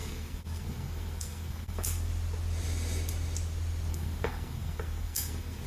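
A handful of faint, sharp clicks and light taps from a small aluminium filament cutter being handled and turned over in the fingers, over a low steady hum.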